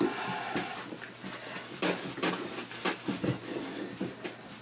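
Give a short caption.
Hands pressing and tucking wet wool felt over a wooden hat block wrapped in plastic: faint rustling and handling noise with scattered sharp clicks and crinkles from the plastic sheet.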